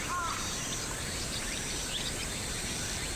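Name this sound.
crow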